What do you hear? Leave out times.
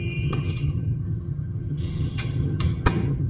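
Precision screwdriver working the small screws of a hard disk drive's platter clamp on the spindle: several light, sharp metallic clicks and ticks.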